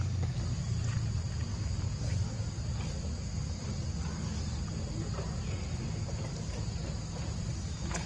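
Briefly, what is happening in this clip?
Steady, high-pitched insect chorus of crickets or cicadas droning without a break, over a low rumble, with a few faint clicks and short chirps.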